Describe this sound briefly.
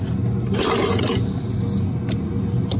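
Farrier's hoof knife scraping and paring the sole of a Shire horse's hoof: a steady run of short, sharp scrapes and clicks.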